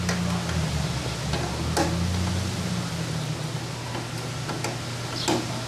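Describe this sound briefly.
Small clicks and taps of wire jumpers being fitted to the terminal screws on the back of a garage door opener, scattered through.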